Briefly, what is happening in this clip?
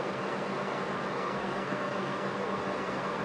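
Steady hum and hiss of running equipment, even and unchanging throughout.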